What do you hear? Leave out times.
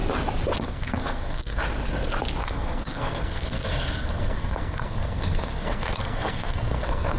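A person chewing momos (meat dumplings in chili sauce), with many short, irregular wet clicks and smacks of the mouth.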